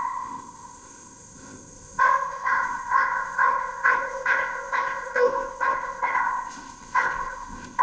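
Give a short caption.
Deer hounds barking and baying on a deer's track, in runs of rapid barks with short pauses between.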